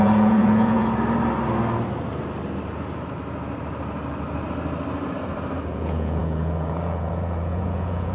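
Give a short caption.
Diesel engine of a Fuso tronton dump truck running as the truck drives close past.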